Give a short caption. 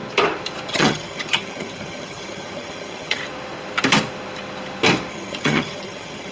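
Metal clicks and knocks of a replacement window regulator and its bolts being handled and fitted inside a pickup's steel door shell.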